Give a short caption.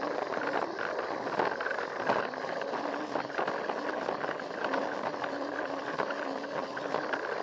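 Plarail toy train's small battery motor and gears running steadily, with its plastic wheels rattling over blue plastic track and occasional clicks, heard close up from a camera riding on the train.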